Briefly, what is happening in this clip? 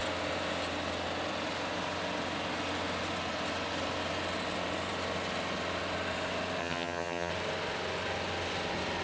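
Daedong tractor's diesel engine running steadily under load, driving a rear rotary tiller through the soil.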